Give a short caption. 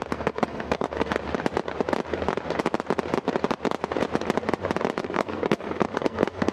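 Fireworks display firing a dense, unbroken barrage of rapid bangs and crackles.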